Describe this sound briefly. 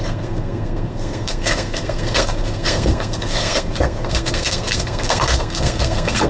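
A cardboard trading-card box and its wrapper being opened by hand: irregular crackling, crinkling and tearing with scattered sharp clicks.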